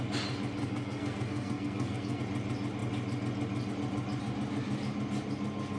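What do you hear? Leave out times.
An old ceiling fan's electric motor running with a steady low hum, made of several even tones. The noise is put down by its owner to the fan's great age.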